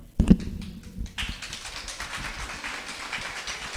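A loud low thump about half a second in, then an audience applauding from about one and a half seconds in.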